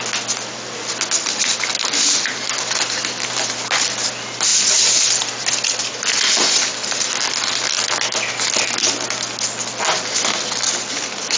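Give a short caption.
A sheet of paper being folded and creased by hand: irregular rustles, with short sharp scrapes as fingers run along the folds.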